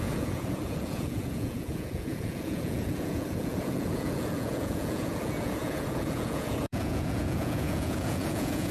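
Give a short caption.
Ocean surf breaking and washing onto a beach, with wind rumbling on the microphone.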